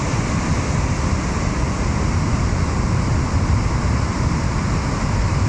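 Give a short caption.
Steady rushing noise with wind buffeting the microphone, heaviest and most fluttery in the low end.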